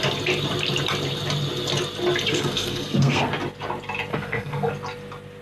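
Kitchen sink tap running while hands are washed under it, with irregular splashing; the water stops near the end.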